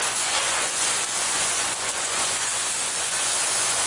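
Steady hiss of factory machinery on a robotic car-body welding line, with a few faint clicks.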